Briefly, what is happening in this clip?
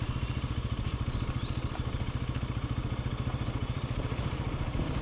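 Motorcycle engine running at a steady, low speed, its exhaust pulsing evenly and rapidly.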